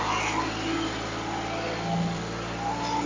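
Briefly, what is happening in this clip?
New Holland 3630 tractor's diesel engine, fitted with a turbo and a modified fuel pump, running steadily under heavy load while pulling a disc harrow hard enough to lift the front wheels.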